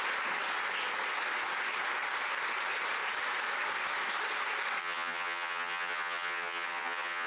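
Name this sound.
audience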